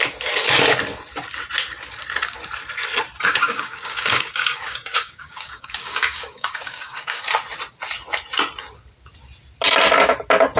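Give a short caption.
Plastic and cardboard action-figure packaging being handled and crumpled: irregular rustling and crackling.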